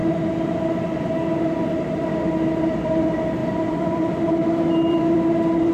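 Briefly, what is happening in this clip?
Light-rail car running at speed, heard from inside the passenger cabin: a steady whine of the drive motors and gearing over the rumble of wheels on the track.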